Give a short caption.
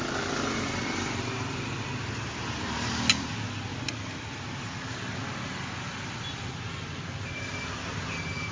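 Steady street traffic rumble.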